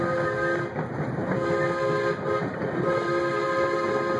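Miniature steam locomotive's chime whistle blowing several long blasts, each a chord of several pitches, over the steady rumble of the riding cars on the track.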